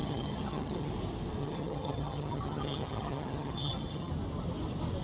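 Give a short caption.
Busy street ambience: road traffic running steadily under people talking nearby, with a few brief high horn-like toots.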